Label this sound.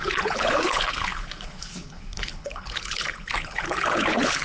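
kayak paddle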